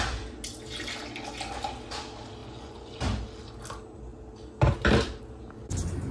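Coffee being poured from a glass carafe into a ceramic mug, a soft liquid trickle. Then two loud clunks as the carafe is set back in the drip coffee maker, and a steady low background noise comes in near the end.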